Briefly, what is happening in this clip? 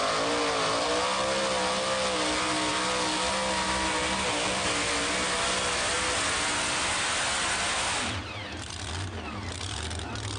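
Supercharged engine of a modified two-wheel-drive pulling truck running at full throttle with wavering, high revs as it drags the sled.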